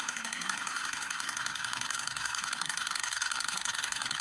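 Tin pop-pop toy steam boat, heated by a burning wick, running on water with a rapid, even putt-putt from its boiler.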